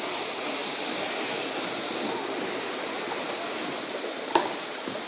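Coffee beans being pushed with a wide rake across a concrete drying deck, a steady rattling hiss of beans sliding and tumbling, with a sharp knock about four and a half seconds in.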